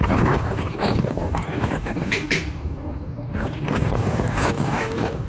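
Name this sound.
plastic packaging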